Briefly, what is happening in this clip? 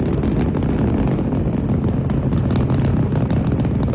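Saturn V rocket climbing under its five F-1 first-stage engines: a steady, heavy low rumble with dense crackling running through it.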